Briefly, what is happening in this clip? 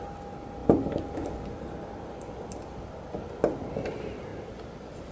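Scattered clicks and light knocks of a 3D-printed plastic lock pick being worked in a door lock.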